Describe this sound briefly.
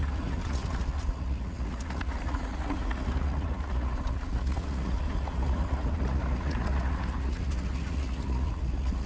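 Wind buffeting an action camera's microphone on a fast mountain-bike ride, over a constant rumble and rattle of the tyres and bike on a rough trail.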